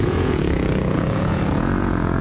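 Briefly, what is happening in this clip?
Motocross dirt-bike engines revving, several at once. Their pitches rise and fall over and across one another as the riders open and close the throttle.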